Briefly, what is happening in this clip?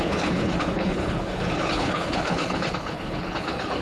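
Ride noise heard from inside a 1992 Morrison-Knudsen 3200-series CTA rapid transit car in motion: a steady rumble of steel wheels on rail.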